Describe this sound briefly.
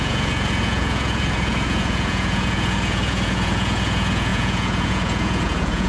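Small single-cylinder engine of a mini tractor running steadily as it drives.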